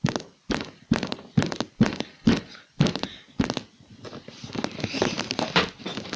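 Sharp knocks close to the microphone, about two a second, followed by a denser scuffle of knocks and rubbing over the last few seconds: handling noise from someone moving right against the recording device.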